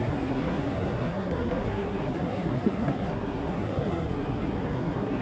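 Whitewater rapid rushing loudly and steadily around a kayak being paddled, heard close up from the boat, with wind noise on the microphone.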